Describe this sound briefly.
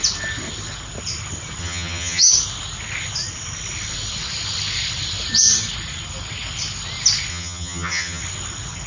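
Outdoor wildlife ambience: a steady high insect drone.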